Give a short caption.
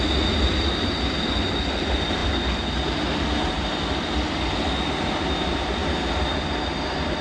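Freight train of covered hopper wagons rolling away over curving track.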